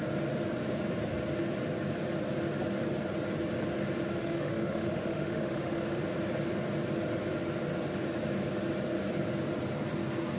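A machine's steady hum, with several steady low tones and a hiss above them.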